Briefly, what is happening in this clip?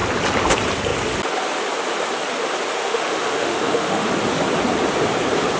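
Shallow rocky stream running, a steady rush of water over stones.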